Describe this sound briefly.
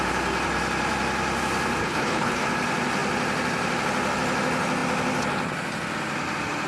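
Minibus engine running, heard from inside the cabin as it drives through floodwater.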